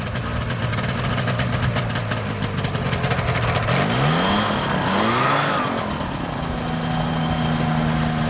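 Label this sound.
aircraft engine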